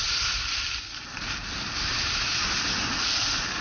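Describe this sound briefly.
Skis scraping and carving on firm packed snow, with wind rushing over the microphone.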